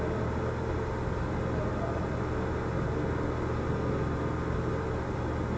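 Steady low hum with a light hiss, unchanging throughout: background noise of the room or the recording, with no speech over it.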